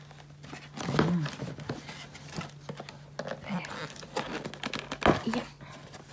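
A cardboard box being handled and cut open: crinkling, scraping and tearing of cardboard and packing tape, with scattered sharp clicks, the loudest about five seconds in.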